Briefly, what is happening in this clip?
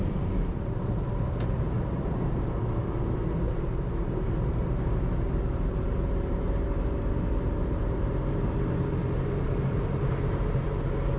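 Opel Corsa C's 1.0-litre three-cylinder petrol engine heard from inside the cabin at high revs under hard acceleration, shifting up through the gears as speed builds. Road and wind noise run beneath it.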